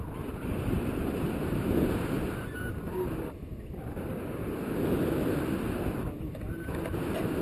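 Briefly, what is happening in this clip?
Wind rushing over the camera's microphone during a paraglider flight.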